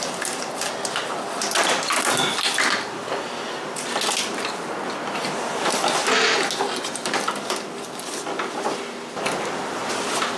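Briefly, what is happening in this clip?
Hands working the wiring harness and its plastic connectors on top of an engine: scattered clicks and rattles.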